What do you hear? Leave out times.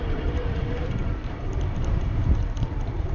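Wind buffeting the microphone as a steady low rumble, over faint outdoor ambience.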